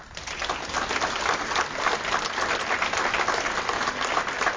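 Audience applauding, a dense run of many hands clapping that starts just after the closing thank-you and keeps going.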